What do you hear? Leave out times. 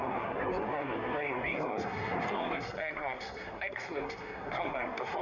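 Jet roar from a Sukhoi Su-27's twin turbofan engines as it flies a display overhead.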